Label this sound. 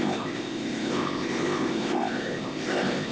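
model boat engine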